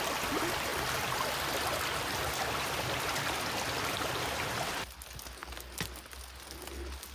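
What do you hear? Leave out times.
Small forest creek flowing and trickling as a steady rush of water, with a few footsteps on the dirt trail.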